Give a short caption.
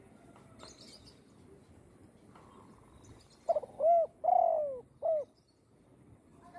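Spotted dove cooing.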